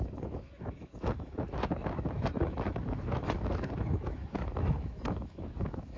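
Wind buffeting a phone microphone high up on an open-air skyscraper observation deck: a loud low rumble broken by irregular gusts and pops.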